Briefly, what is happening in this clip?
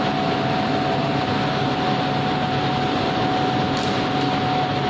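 Steady, loud machinery din of a steel melt shop.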